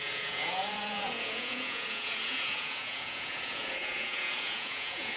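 Electric sheep-shearing clippers running steadily through a Babydoll sheep's fleece, with a short sheep bleat about half a second in.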